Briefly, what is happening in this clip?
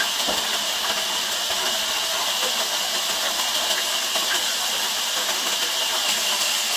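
Large vertical band saw ripping a log lengthwise.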